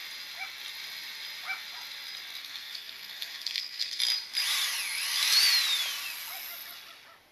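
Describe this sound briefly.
Power drill boring into a piece of square metal stock clamped in a bench vise. The motor's whine rises and falls in pitch with the trigger in two runs.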